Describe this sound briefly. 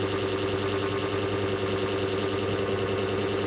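Steady mechanical hum of a small electric motor.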